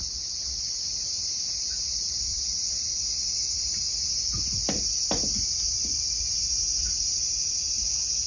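A steady, high-pitched chorus of insects from the garden. About four and a half seconds in come two soft thumps a fraction of a second apart, as a cat jumps up onto a wooden stool and lands.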